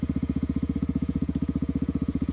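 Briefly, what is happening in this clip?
Honda XR250 Tornado's single-cylinder four-stroke engine running at a low, steady speed while the motorcycle is ridden along a dirt trail.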